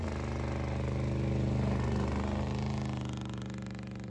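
Cammed 6.0-litre V8 of a Chevy Silverado drag truck held at high revs under heavy throttle, its rear tires spinning through snow; it swells as the truck passes, then fades. The engine note dips sharply near the end.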